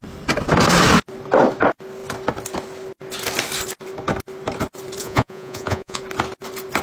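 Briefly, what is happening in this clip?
Kitchen items being handled, set down and arranged.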